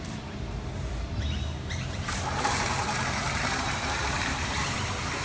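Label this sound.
outdoor ambience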